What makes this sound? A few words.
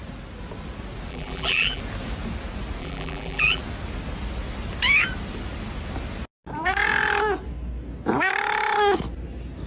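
cat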